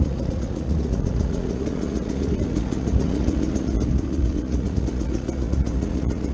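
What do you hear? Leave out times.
Dirt bike engine running under load while riding.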